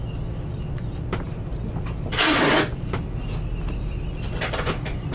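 Trading cards being handled and shuffled by hand: faint rustles and clicks of cards sliding over one another, with one brief, louder swish about two and a half seconds in.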